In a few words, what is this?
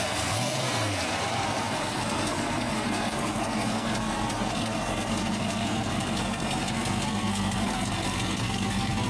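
car engine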